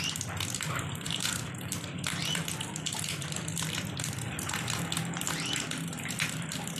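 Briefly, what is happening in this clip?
Rainwater pouring in a thin stream into a shallow puddle, splashing and gurgling steadily, with many small drop splashes.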